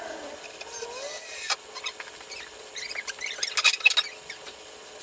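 Wooden 2x4 kayak-stand frame squeaking and creaking as it is held and worked on, with a short burst of sharp clicks about three and a half seconds in as a cordless drill drives a screw at its base.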